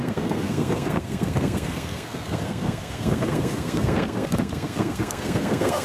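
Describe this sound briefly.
Strong storm wind buffeting the camera microphone: a loud, gusty rumble that swells and dips.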